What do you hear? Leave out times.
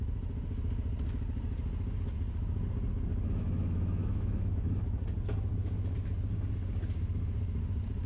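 Off-road motorcycle engine running steadily over a rough dirt single track, heard from on board the bike.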